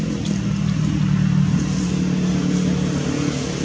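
A motor engine running steadily, a low hum that wavers slightly in pitch.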